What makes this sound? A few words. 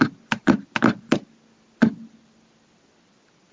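pen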